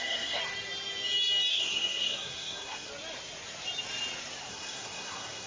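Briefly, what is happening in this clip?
Busy roadside sound of indistinct crowd voices and traffic. Short, high-pitched vehicle horn toots repeat on and off throughout.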